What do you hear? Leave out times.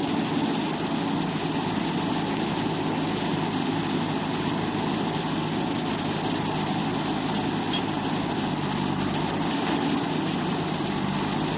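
Diesel engine of a JCB backhoe loader running steadily at idle, a constant engine drone with no change in speed.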